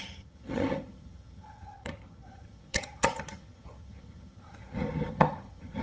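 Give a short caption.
Small metal magnetic balls clicking as they snap onto a block built of them: irregular sharp single clicks, with a few short rattling clatters of several balls at once.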